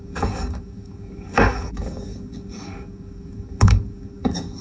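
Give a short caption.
Kitchen knife cutting through a soft cooked vegetable and knocking on a wooden cutting board.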